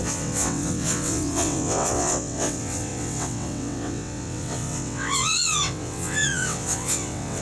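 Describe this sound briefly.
Newborn kittens mewing.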